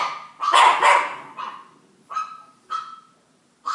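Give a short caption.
Pug puppy barking over and over, short high-pitched barks in irregular clusters with brief silent gaps between.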